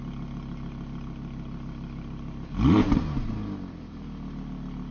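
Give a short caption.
Audi R8 engine idling steadily.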